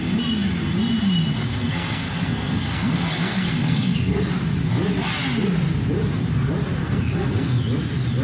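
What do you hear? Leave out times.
A long column of motorcycles riding past one after another at low speed, their engines running steadily, each one's pitch rising and falling as it goes by.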